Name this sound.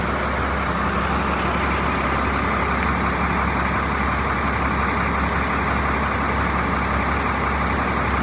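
bus engine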